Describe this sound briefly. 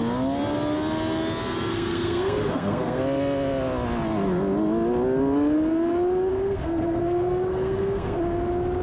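Onboard sound of an F1000 single-seater's Suzuki motorcycle-derived engine held at steady revs.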